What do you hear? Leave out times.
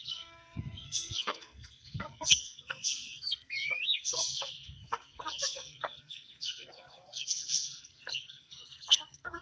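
Hens and a rooster clucking as they peck at the ground.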